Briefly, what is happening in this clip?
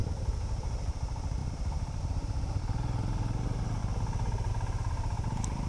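Royal Enfield Himalayan's 411 cc single-cylinder engine running steadily as the motorcycle is ridden along a rough trail.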